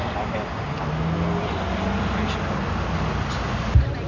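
Outdoor ambience of a low, steady vehicle and traffic rumble with faint, indistinct voices in the background, ending in a single short low thump.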